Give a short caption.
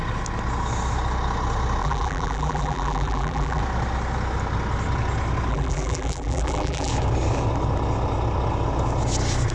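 Scania R450's 13-litre straight-six diesel idling steadily, heard from inside the cab.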